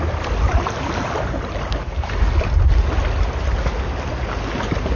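Wind buffeting the microphone in an uneven low rumble, over a faint steady wash of water.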